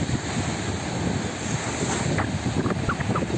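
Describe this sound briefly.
Wind buffeting the phone's microphone over the wash of small waves breaking on a sandy beach, in loud, gusty steady noise.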